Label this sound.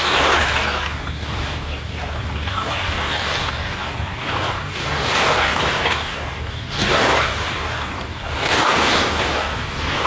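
lapping water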